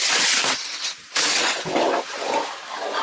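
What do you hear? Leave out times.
Paper rustling as the pages of an instruction booklet are handled and turned, in several rustles with short gaps between them.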